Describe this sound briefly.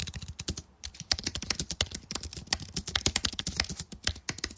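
Fast typing on a computer keyboard.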